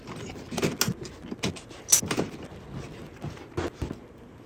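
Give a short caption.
Scattered light clicks, taps and rattles of hands working at a Porsche Boxster's front-trunk latch plate and the rubber seal and trim around it.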